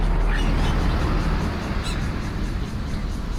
Parrot shop, In the shop selling parrots, Cicadas, Traffic sound